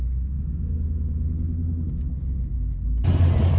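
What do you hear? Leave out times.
Twin-turbocharged 2019 Ford Mustang GT's 5.0 V8 at full throttle in a drag-strip burnout, rear tyres spinning. In between, the engine idles with a low rumble inside the cabin.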